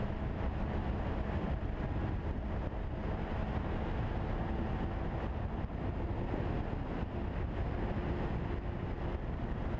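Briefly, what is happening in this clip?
Snowmobile engine running steadily over a dense rumble as the sled travels along the trail.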